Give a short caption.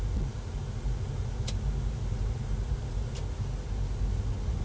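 Steady low rumble of a car driving at low speed, heard from inside the cabin: engine and tyre noise.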